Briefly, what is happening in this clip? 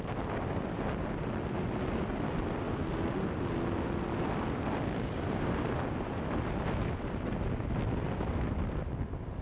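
Heavy wind buffeting on the microphone of a Yamaha YZ450F dirt bike riding at speed, with the bike's single-cylinder four-stroke engine running underneath.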